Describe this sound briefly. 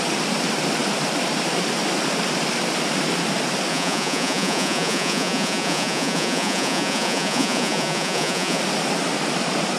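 Steady rush of a mountain trout stream spilling over small cascades between boulders.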